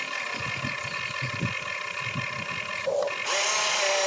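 Radio-controlled excavator's electric motors whining steadily as the boom and bucket move. About three seconds in, the whine gets louder and a lower hum joins it.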